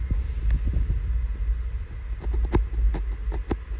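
Low, throbbing rumble of a handheld phone being moved about, with a few sharp clicks or taps in the second half.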